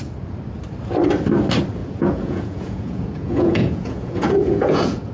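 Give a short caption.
Irregular short metal clanks and scrapes, about eight in all, as hitch parts and tools are worked by hand on the rear of an IH Cub Cadet garden tractor during a 3-point hitch installation.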